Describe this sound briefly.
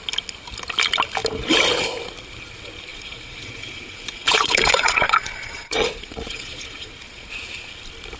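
Choppy sea water splashing and sloshing at the surface against a waterproof camera housing in irregular bursts.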